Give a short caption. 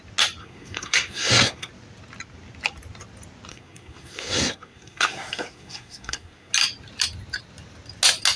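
Plastic building bricks clicking and clacking as a round grey brick assembly is handled and pressed together, in irregular sharp clicks spread across the whole time.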